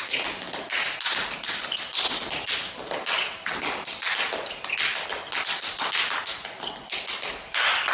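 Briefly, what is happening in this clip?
A dancer's feet tapping and stamping on a stage floor.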